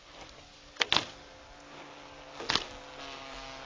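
BMX bike landing bunny hops on asphalt: a sharp double knock about a second in and another knock near three seconds. A faint steady hum runs underneath from about a second in.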